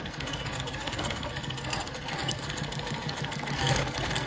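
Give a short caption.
Longarm quilting machine stitching steadily, its needle and ruler foot moving up and down in a fast, even rhythm as the head is guided along an acrylic ruler.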